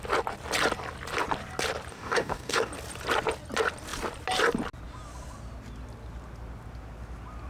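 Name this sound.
mortar and pestle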